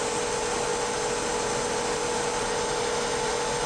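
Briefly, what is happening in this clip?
Hot-air rework station blowing steadily, a constant rushing whir with a steady hum, while it heats the memory chip on a flash drive board to reflow its solder.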